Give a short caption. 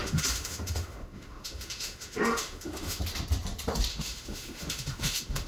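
Basset hound barking excitedly in a few short barks.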